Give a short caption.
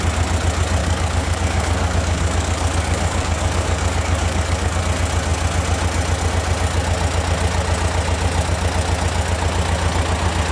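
Tractor's diesel engine running steadily with an even pulsing beat, powering a firewood splitter.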